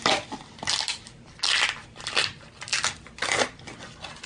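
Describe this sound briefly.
A block of cream cheese being unpacked by hand, its paper carton opened and its foil wrapper peeled back.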